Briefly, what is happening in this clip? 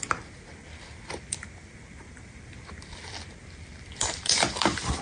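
Small metal clicks and clinks from a key keeper's snap-hook clip being handled and hooked onto a nylon pouch.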